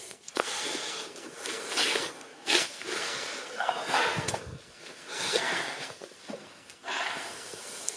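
A goat's hide being pulled and worked loose from the carcass by hand during skinning: irregular short rasping, tearing noises, roughly one a second.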